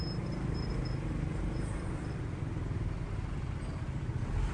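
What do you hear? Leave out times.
Motorcycle engine running and steady road-traffic noise, heard from the motorcycle's seat while riding slowly among trucks.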